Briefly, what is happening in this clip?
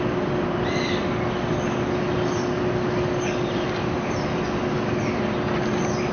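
Outdoor ambience: a steady high-pitched insect drone, with scattered short high bird chirps and a steady low hum underneath.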